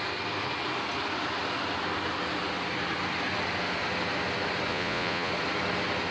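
1977 GMC pickup's engine idling steadily while warming up after a cold start, heard close by at the front of the truck.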